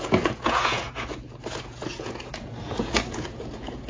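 Irregular light clicks and rustling from small items being handled on a desk, a little louder in the first second, over a low steady hum.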